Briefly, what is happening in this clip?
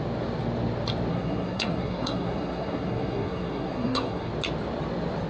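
Close-up chewing of fried chicken with the mouth closed: a handful of short, sharp crunchy clicks.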